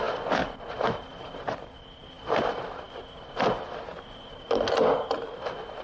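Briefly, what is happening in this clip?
A cricket trilling in one steady high tone, under a string of about eight irregular sharp knocks.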